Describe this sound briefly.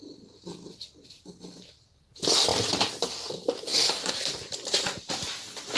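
A thin cardboard box scraping and rustling on a wooden floor as a cat with its head inside it shoves it about.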